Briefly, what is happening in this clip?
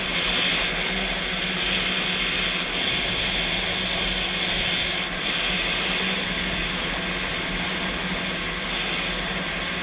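Snowmobile engine and track running at a steady cruise, heard from on board: an even drone that holds its pitch, with a constant hiss over it.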